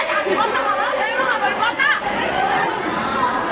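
Indistinct chatter of a group of students, many voices talking over one another.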